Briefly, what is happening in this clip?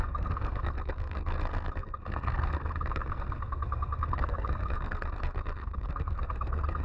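Engine of a motorized outrigger fishing boat (bangka) running steadily under way, over wind and water noise from rough sea.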